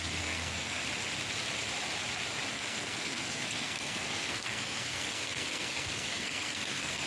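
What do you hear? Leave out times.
Steady rain falling, with scattered drop ticks heard through it.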